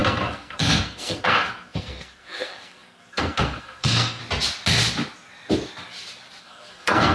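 A mini basketball thudding against an over-the-door hoop and the door beneath it, and bouncing on the floor: a string of sharp thumps, several coming in quick pairs.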